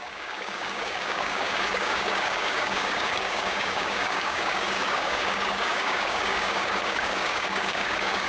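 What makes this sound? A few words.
stream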